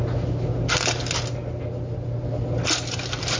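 Crisp cooked bacon strips crackling as they are handled and laid onto a plate, in two short bursts, about a second in and again near the end, over a steady low hum.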